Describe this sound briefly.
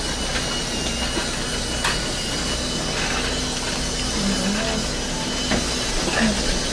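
Battery-powered toy train running around a plastic track: a steady mechanical whir and hiss, with a few sharp clicks spaced irregularly through it.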